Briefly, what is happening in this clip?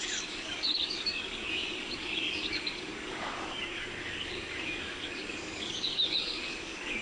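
Outdoor ambience of many birds chirping and singing at once, a busy overlapping chorus over a faint steady background noise.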